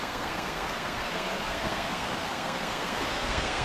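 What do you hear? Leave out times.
Mountain stream cascading down a steep, rocky channel: a steady rush of water.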